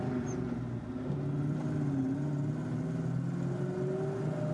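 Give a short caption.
The Defender 90's swapped-in 4.0-litre V8 pulling through the gears of the manual gearbox, heard from inside the cabin. Its pitch climbs in stretches and falls at the shifts.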